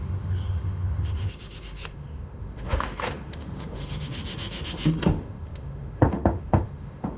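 Scratchy rubbing and scraping in short bouts, then a few sharp knocks near the end.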